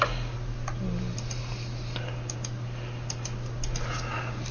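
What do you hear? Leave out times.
Scattered light clicks and taps, irregular and close together, over a low steady electrical hum.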